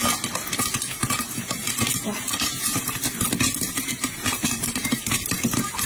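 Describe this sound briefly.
Popcorn kernels popping in a covered pot: many quick, irregular pops in a steady stream.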